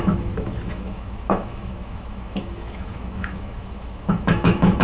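Wooden spatula stirring thick meat sauce in a stainless steel pot, giving a few scattered sharp clicks against the pot over a low steady hum. Near the end comes a louder quick run of knocks mixed with a voice.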